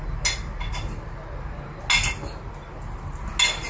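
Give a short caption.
Kitchenware clinking.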